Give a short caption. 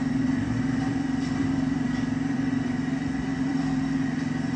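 A small engine running steadily at constant speed: a low, even hum with a faint high whine over it, and a few light knocks.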